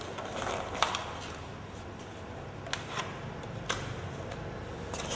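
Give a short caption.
Unpacking noise: a toy M4-style rifle and its parts being handled and lifted out of their cardboard box and packaging insert, with rustling and several sharp knocks of the gun against the packaging.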